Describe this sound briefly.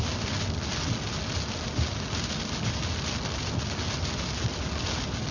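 Heavy rain on a moving car, a steady hiss over the low rumble of tyres on the wet road.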